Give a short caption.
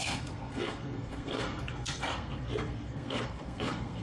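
Close-miked eating sounds: chewing and crunching with many short sharp clicks and cracks as snow crab legs and lobster shell are broken and picked apart.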